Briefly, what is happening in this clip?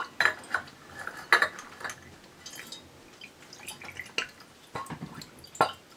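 Sorrel drink being strained through a funnel into a glass jug: irregular drips and splashes of liquid with occasional clinks of utensils and glass.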